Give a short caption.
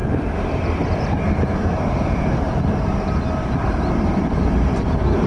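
Airbus A300-600R airliner's twin turbofan engines at climb power just after takeoff: a steady low rumble with a faint steady whine running through it.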